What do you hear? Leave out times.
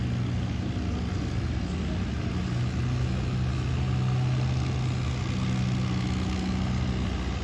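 Antique tractor engine running hard under full load while pulling a weight-transfer sled, heavy enough to lift the tractor's front wheels.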